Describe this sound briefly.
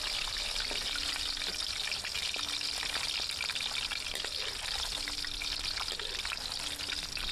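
Whole fish frying in hot oil in a wok, a dense steady sizzle peppered with small sputtering crackles.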